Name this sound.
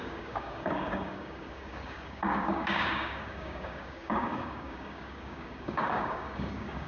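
pegboard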